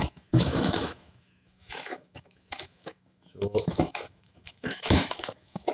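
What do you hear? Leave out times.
Cardboard parcel being torn open by hand: packing tape and cardboard flaps ripping and crinkling in several rough bursts.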